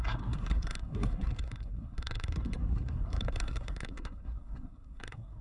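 Car on the move: steady low rumble of road and wind noise, with a run of clicks and rattles through the middle.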